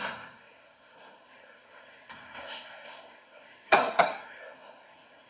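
Kitchen dishes and metal utensils clattering: a knock at the start, some lighter clinking in the middle, and two loud sharp clacks in quick succession about four seconds in.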